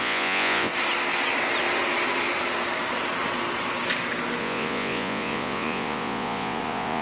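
Steady mechanical running noise with a low hum, and a few short high chirps around the middle.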